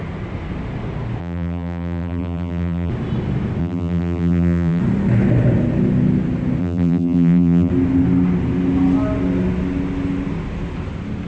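A steady low mechanical rumble and hum that swells in the middle, with a single sharp knock about five seconds in.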